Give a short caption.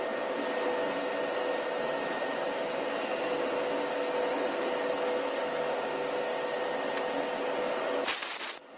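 Steady machinery and ventilation noise of an engine-room workshop: a constant whooshing drone with a steady hum in it. Now and then faint clicks of small metal pump parts being handled.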